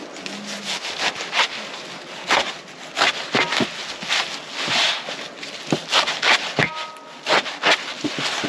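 A village-made knife cutting fresh leafy greens on a metal tray: irregular cutting strokes and leaf rustling, with sharper clicks where the blade strikes the tray. The loudest, about six and a half seconds in, rings briefly like struck metal.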